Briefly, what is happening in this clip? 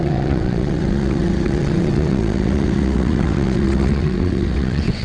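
Go-kart engine running continuously at racing speed, its pitch rising and falling through the laps.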